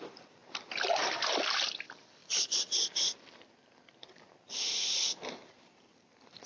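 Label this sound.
fish splashing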